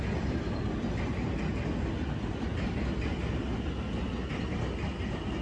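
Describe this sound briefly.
R160 subway train approaching along the elevated tracks and pulling into the station.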